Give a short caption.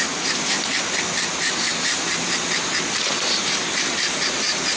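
Hornbill rubber tapping knife shaving bark along the tapping cut of a rubber tree.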